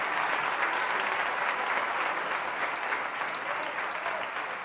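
Audience applauding, a dense even clapping that slowly dies away.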